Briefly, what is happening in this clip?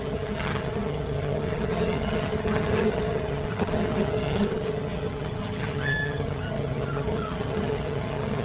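Steady buzzing hum of a dense swarm of lake flies.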